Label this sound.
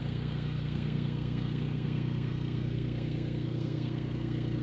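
engine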